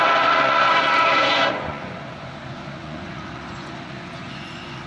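Air horn of the lead Norfolk Southern SD70ACe diesel locomotive blowing one long multi-tone chord for about two seconds as the train approaches a grade crossing, then cutting off, leaving the steady low rumble of the approaching diesel locomotives.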